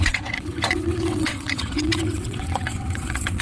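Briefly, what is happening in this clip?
Several sharp plastic clicks and taps as the battery cover of a toy robot is pressed and snapped shut, over a low steady background hum.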